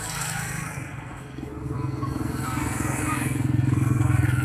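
Motorcycle engine running close by, a steady low putter that swells about halfway through and is loudest near the end, over the hiss of road traffic.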